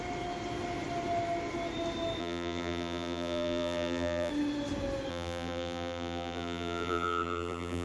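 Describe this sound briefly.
Inside a Lille VAL driverless, rubber-tyred metro car: a steady rumble of the running gear under an electric motor whine that falls steadily in pitch as the train slows for a station.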